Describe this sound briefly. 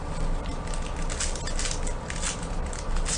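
Foil wrappers of Bowman trading-card packs crinkling and tearing as the packs are opened by hand, in irregular sharp crackles.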